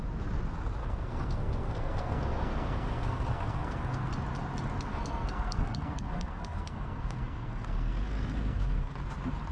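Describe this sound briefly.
City road traffic: a steady rumble of passing cars and other vehicles.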